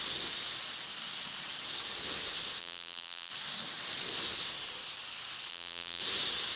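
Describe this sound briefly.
Compressed air hissing steadily from a gravity-feed paint spray gun blowing over a thin first dust coat of primer to flash it off before the next coat.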